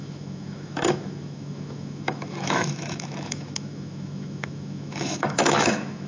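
A plastic TurningPoint voting handset being handled and pulled from its holder beneath a desk: a sharp knock, then scraping and small clicks, then a quick loud cluster of clicks and knocks near the end, over a low steady hum.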